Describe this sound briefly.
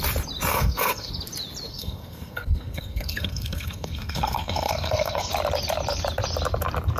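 A glass beer bottle is opened with a Swiss Army knife's bottle opener, with a few metal clicks and clinks as the cap is pried off.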